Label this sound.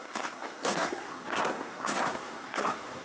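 footsteps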